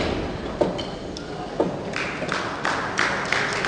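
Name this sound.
applause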